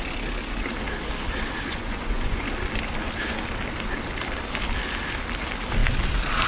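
Mountain bike tyres rolling steadily along a dirt trail. Near the end the tyres run through a wet, puddled stretch, and the rolling turns into a louder spraying hiss.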